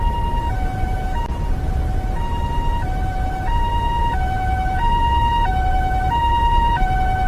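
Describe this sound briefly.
Japanese two-tone ambulance siren.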